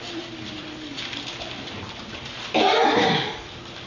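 A single loud cough about three seconds in, with a short rough voiced tail, against quiet room tone.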